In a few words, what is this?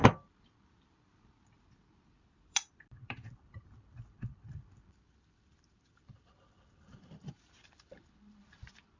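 plastic wrap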